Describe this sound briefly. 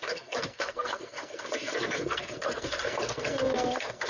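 Pigs eating wet cooked bran from a trough: rapid, irregular smacking and chomping clicks.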